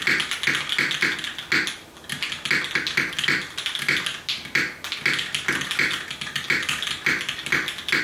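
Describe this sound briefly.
Sessanta and Unikorn 60% mechanical keyboards typed on at the same time, one hand on each: a fast, continuous patter of keystrokes.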